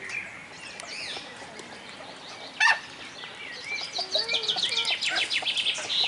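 Bird calls: a single sharp squawk about two and a half seconds in, then a fast chattering trill lasting about two seconds, with faint wavering whistle-like notes at the start and near the end.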